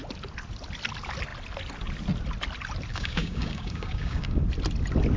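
Wind buffeting the microphone in a steady rumble that grows louder near the end, with scattered sharp ticks and knocks as a hooked channel catfish is pulled in beside a kayak.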